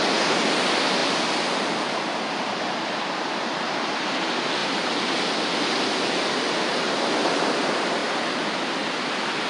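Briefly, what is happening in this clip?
Ocean surf washing in steadily.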